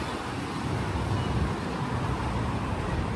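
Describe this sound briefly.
Road traffic noise from motorbikes and cars passing on a busy city street.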